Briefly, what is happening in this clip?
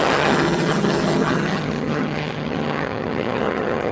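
Jet noise from a Polish Air Force F-16C's Pratt & Whitney F100 turbofan as the fighter passes overhead in a banked turn.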